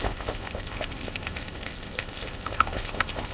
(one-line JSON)
{"title": "stream below feyssac - dripping KODAMA improvisation", "date": "2009-08-26 12:23:00", "description": "KODAMA improvised recording near a stream below the village of Feyssac", "latitude": "45.67", "longitude": "2.14", "altitude": "723", "timezone": "Europe/Berlin"}